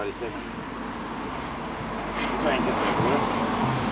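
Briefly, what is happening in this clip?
Hand sawing into wood with an old wooden-framed bow saw tensioned by a cord.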